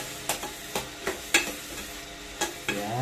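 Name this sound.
stirring pot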